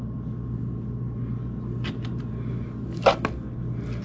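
A metal fork scooping coleslaw from a plastic bowl, with a few light clicks and then one louder, brief scrape about three seconds in. A steady low hum runs underneath.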